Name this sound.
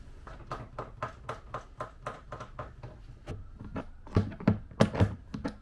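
wrench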